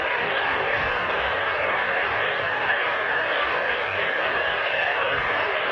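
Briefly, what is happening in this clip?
Avro Vulcan bomber's Rolls-Royce Olympus turbojets running steadily during a ground engine test, an even jet roar that holds at one power setting throughout.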